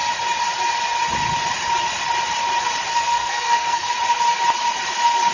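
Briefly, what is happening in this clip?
Horizontal band sawmill cutting lengthwise through a large hardwood log: a steady hiss with a thin, steady whine from the running blade.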